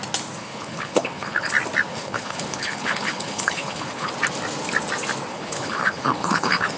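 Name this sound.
duck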